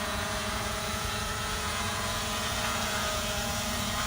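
DJI Mini 3 Pro quadcopter's propellers whirring in a steady hum of several high tones as the drone comes down in automatic landing.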